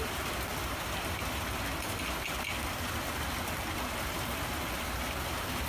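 A cat eating dry kibble from a small dish: a few faint crunching clicks about one and a half to two and a half seconds in, over a steady background hiss.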